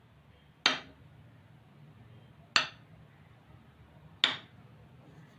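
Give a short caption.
Kitchen knife chopping a bar of soap.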